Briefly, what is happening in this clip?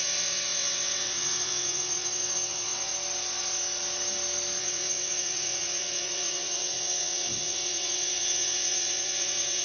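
Align T-Rex 450 XL electric radio-controlled helicopter hovering: a steady high whine from the motor and gears over the hum of the spinning rotor blades.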